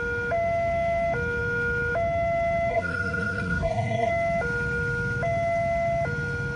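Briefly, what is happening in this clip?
Indonesian railway level-crossing alarm sounding its steady two-tone hi-lo warning.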